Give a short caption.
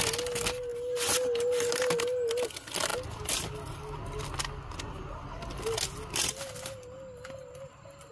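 Split bamboo strips clicking and clattering as they are handled and woven into a flat mat, in irregular taps with a few sharper knocks.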